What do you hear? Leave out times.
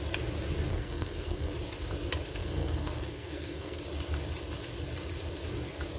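Salmon fillet sizzling as it cooks: a steady crackling hiss with an occasional sharper pop.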